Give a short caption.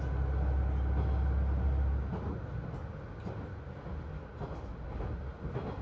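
Inside a KiHa 110 diesel railcar running along the line: a steady rail rumble with many short wheel clicks over the joints, and a deep diesel engine drone that comes and goes as the car powers.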